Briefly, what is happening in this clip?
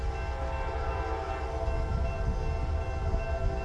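Freight locomotive air horn sounding several notes together over a steady low rumble of the passing train.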